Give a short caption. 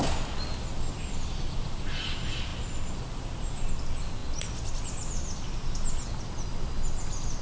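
Wood being chopped with a blade.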